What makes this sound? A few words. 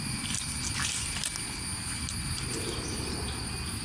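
outdoor ambience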